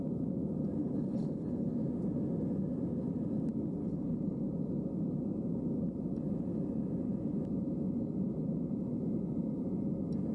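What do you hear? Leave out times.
Airbus A320 during its takeoff roll, heard from inside the cabin: the jet engines at takeoff power together with the runway rumble, as one loud, steady rumble.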